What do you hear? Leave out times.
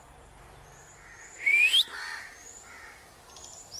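Tickell's blue flycatcher singing.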